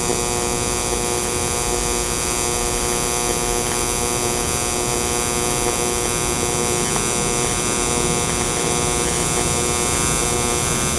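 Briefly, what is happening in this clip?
AC TIG welding arc on 2 mm aluminium sheet from a Sanjoe TIG200P AC/DC welder at 100 A, giving a steady buzz at its 120 Hz AC frequency with a 10% electrode-positive (cleaning), 90% electrode-negative (penetration) balance.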